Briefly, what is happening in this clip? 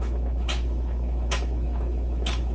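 A man eating from a spoon and chewing: scattered short, sharp mouth clicks and smacks at uneven intervals, over a faint steady low hum.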